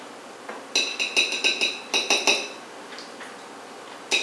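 Metal spoon clinking and tapping against a plate while sour cream is knocked off it onto the latkes: a quick run of ringing clinks about a second in, another run about two seconds in, and one more near the end.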